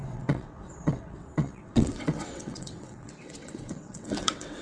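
A screwdriver working on screws at the heater box on a steel firewall, making a string of irregular light metal clicks and taps, several in the first half and two more near the end.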